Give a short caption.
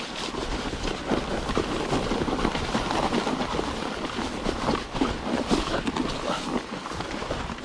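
Mountain bike ridden over a wet, muddy moorland track through long grass.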